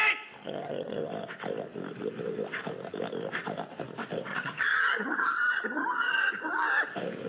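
A man making pig noises with his mouth into a cupped handheld microphone: a run of low, rough grunting, then high squeals that slide up and down from about four and a half seconds in.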